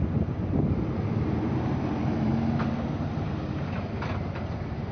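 Motor traffic passing on a busy road: vehicle engines and tyres running steadily, with a few short clicks about three and four seconds in.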